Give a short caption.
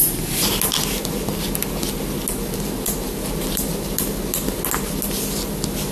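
Tesseract Set neodymium magnetic balls clicking and clacking against each other as layers of a ball sculpture are pried apart with a plastic card.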